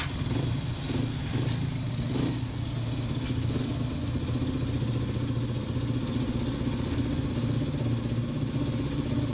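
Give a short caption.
Dirt bike engines running steadily at low revs inside a concrete culvert, with a few short knocks along the way.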